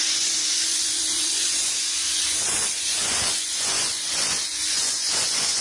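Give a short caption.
Steam cleaner's brush nozzle hissing steam into a carpeted car floor mat.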